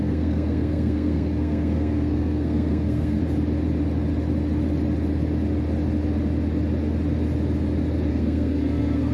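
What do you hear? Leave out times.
Diesel engine running steadily at a constant speed, powering the hydraulic crane boom as it lowers a load on its hook.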